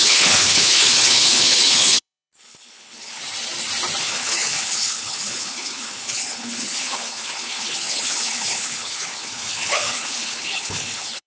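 Sliced onions sizzling loudly as they fry in oil in a non-stick kadai, stirred with a spatula. After a sudden cut about one and a half seconds in, the onion-and-masala mixture sizzles more quietly, with a few light scrapes of the spatula against the pan.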